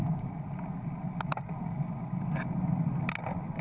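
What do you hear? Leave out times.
Steady rush of wind and road rumble on a bicycle-mounted camera riding beside car traffic.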